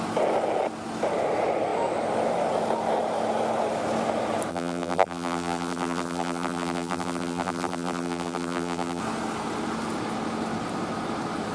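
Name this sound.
fire truck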